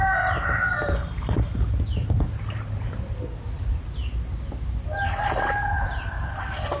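A rooster crowing twice. One crow ends about a second in, and another starts about five seconds in and lasts nearly two seconds. A couple of sharp knocks fall in between.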